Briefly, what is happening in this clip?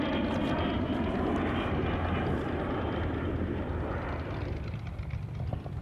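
Lockheed T-33 jet trainer flying past.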